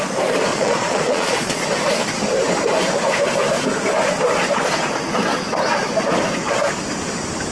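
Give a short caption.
Shallow forest stream trickling and splashing.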